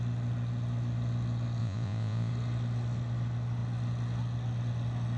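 A farm stock tractor's engine running hard under load as it pulls a weight-transfer sled, a loud, steady engine note that holds its pitch throughout.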